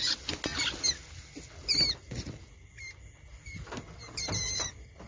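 A field rat caught in a trap squealing in short, high-pitched bursts several times, loudest about four and a half seconds in, with scuffling and rustling between the squeals.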